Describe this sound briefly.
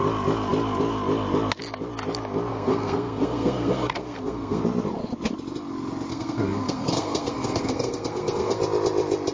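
250 cc two-stroke dirt bike engine running at low revs on a trail, its pitch rising and falling with the throttle.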